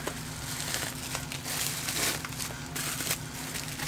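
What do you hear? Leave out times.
Bubble wrap crinkling and crackling as it is pulled off and handled, in irregular bursts of small crackles, over a steady low hum.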